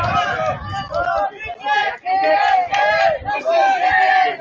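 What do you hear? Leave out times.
Several voices shouting and calling across the field, with no clear words.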